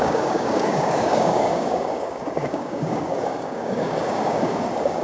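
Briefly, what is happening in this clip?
Sea swell washing over rocks and kelp, rising and falling in slow surges, heard muffled through a jacket that the microphone is tucked into.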